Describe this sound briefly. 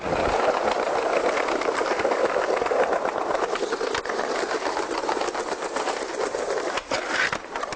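Skateboard wheels rolling steadily over a concrete sidewalk, with a few sharp knocks along the way.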